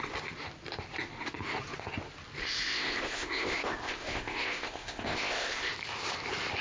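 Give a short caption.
Close-miked eating: biting into and chewing a crispy chicken burger, with sharp crunches and mouth sounds coming irregularly throughout.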